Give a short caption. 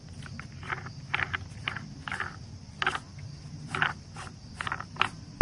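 Steel collar on a treehouse bolt being turned by hand and threaded into the counterbore in a tree trunk.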